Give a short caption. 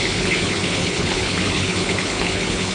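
Shrimp cakes deep-frying in a wok of hot oil: a steady sizzle.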